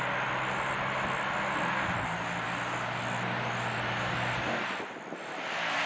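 Off-road race truck's engine running hard as the truck comes up the dirt track, with a brief easing of the drone about four and a half seconds in.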